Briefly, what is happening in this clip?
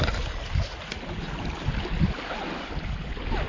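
Wind buffeting the microphone over small waves lapping on a rocky shore, with a few sharp clicks.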